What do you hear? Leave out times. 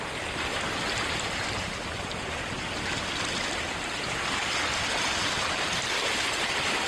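Sea water sloshing and washing with wind on the microphone.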